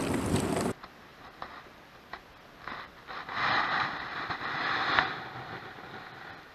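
Wind and water noise out on the boat that cuts off abruptly about half a second in. Then faint scraping and rustling with a few small clicks.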